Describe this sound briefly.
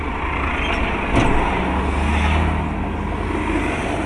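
Road traffic heard from inside a stopped car: a steady low engine hum.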